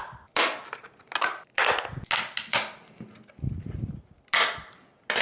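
Plastic case of a power bank cracking and snapping as it is pried apart with a metal scraper: about nine sharp snaps spread over a few seconds, as its clips give way.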